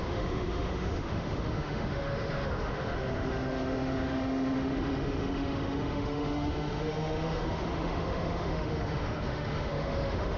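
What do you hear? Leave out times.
Two-stroke racing kart engine at full race pace.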